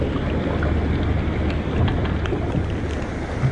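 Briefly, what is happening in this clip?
Wind buffeting the microphone over steady rain, with scattered light ticks of raindrops striking the camera.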